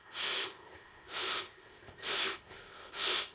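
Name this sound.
breathing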